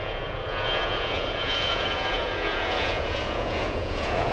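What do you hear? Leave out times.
Small yellow airplane's engines running loud as it moves along the airstrip.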